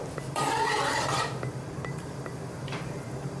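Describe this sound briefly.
A slotted metal spatula scraping and clinking against an aluminium pot while stirring chicken pieces in a thick yogurt mixture, in irregular strokes.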